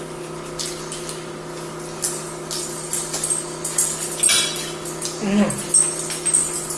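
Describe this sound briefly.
Eating at a table: scattered sharp clicks and taps on plates and hands picking up food, with chewing noises, over a steady low hum.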